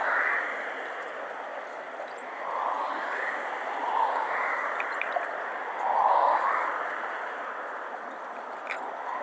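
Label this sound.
water waves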